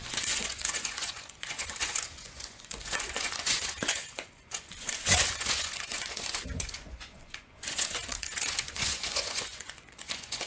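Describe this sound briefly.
Clear plastic bags of diamond-painting drills crinkling and rustling as they are handled and turned over, in irregular spells with brief pauses.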